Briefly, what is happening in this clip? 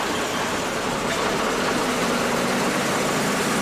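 Vintage double-decker bus diesel engine running as the bus moves off and drives along the street, its engine note rising and falling.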